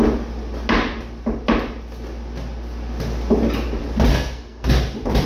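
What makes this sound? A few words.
boxing glove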